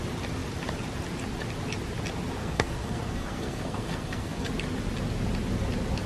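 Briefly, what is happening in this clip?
A cat crunching dry snacks from a bowl.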